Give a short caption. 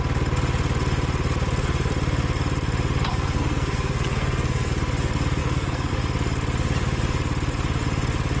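Small gasoline engine of a Woodland Mills portable bandsaw mill running steadily.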